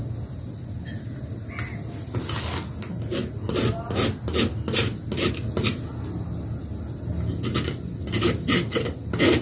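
A run of short scrapes, rubs and clicks from hands handling things on a cloth-covered work surface, loudest about four and a half seconds in and again near the end, over a low steady hum.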